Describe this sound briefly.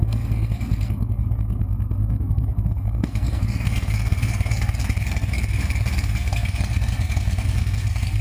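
Drag car's 355 cubic-inch small-block Chevy V8 with Flowmaster mufflers being started: a couple of clicks and a short whir.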